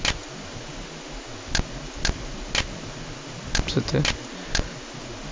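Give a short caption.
Computer mouse clicking.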